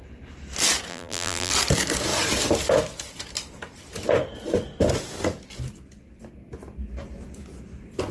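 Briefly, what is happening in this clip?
Paper crinkling and rustling as shoes are lifted out of the wrapping paper in a cardboard shoebox, with several short sharp knocks of the box and shoes being handled.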